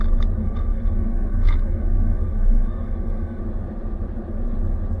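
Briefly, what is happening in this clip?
Steady low rumble of a car's road and engine noise, picked up inside the cab by a dashboard camera while driving.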